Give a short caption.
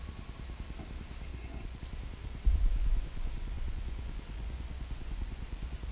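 Low rumble of handling noise from a camera held at a microscope eyepiece.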